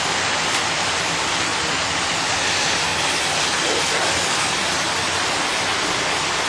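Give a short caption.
A steady, even outdoor hiss with no distinct events.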